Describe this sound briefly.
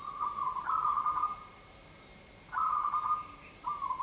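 Zebra dove (perkutut) cooing.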